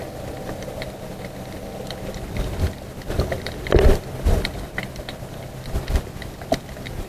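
Underwater sound as picked up by a baited underwater camera rig: scattered sharp clicks and ticks, with a dull knock about four seconds in and a few softer thuds after it.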